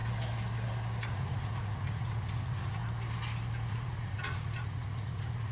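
Diesel engine of a mini excavator idling steadily, with scattered light clicks and taps from the work, the sharpest about four seconds in.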